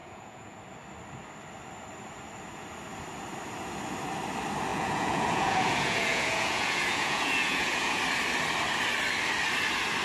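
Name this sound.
train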